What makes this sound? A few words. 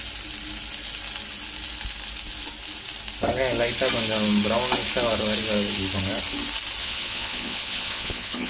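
frying onions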